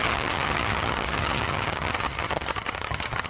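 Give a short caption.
Daytime display fireworks going off in a dense, continuous barrage of rapid crackling and popping, with sharper loud bangs scattered throughout.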